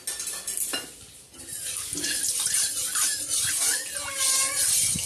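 Steel spatula scraping and clinking against the inside of a steel kadai as it spreads the oil around the pan, with a sharp clink about a second in.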